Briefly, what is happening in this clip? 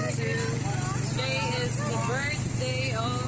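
Motorcycle engine of a sidecar tricycle running at a steady pace under way, a low, even hum heard from inside the sidecar.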